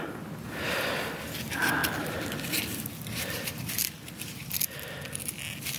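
A rusty radiator support mount bolt with its rubber cushions being handled and turned in a gloved hand, giving scattered light clicks, ticks and rustles.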